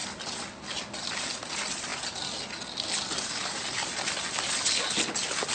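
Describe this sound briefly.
Wire whisk beating an egg and flour batter in a large stainless steel bowl, the wires rattling fast against the metal.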